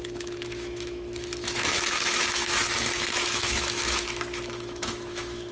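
Plastic pasta bag crinkling as dry pasta is shaken out of it into a pot of boiling water, loudest about one and a half to three and a half seconds in, over a steady low hum.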